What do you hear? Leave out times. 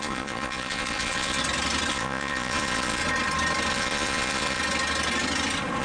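Straight-piped engine of a Bantam C35 dragline crane running under load while it digs, loud and steady.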